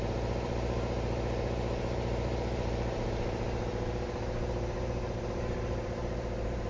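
Steady low mechanical drone, like a motor running at an even speed, with a deep hum and a band of higher overtones that never changes.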